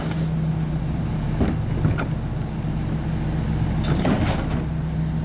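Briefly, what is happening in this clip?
Mack MR garbage truck's diesel engine revving as the truck pulls away.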